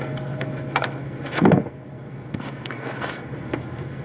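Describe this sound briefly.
Plastic cable ties and wiring being handled as the wires are tied down.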